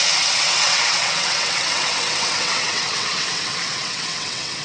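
Boiled ash gourd and its hot cooking water poured into a wok of hot oil and spices, hitting the oil with a loud hissing sizzle that slowly dies down.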